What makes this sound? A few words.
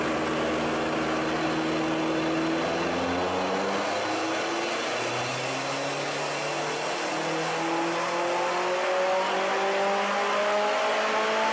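car engine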